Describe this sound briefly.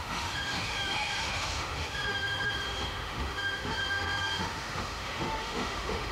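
Steam tank locomotive No. 6 Renshaw working a goods train towards the listener.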